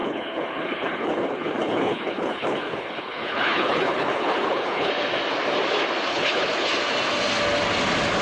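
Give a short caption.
Boeing 777 twin-jet on final approach with gear down, passing low overhead.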